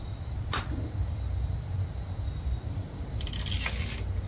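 Hand tools working the cylinder-head nuts of a motorcycle engine. There is one sharp metal click under a second in, then a short rasping burst about three and a half seconds in and another at the end.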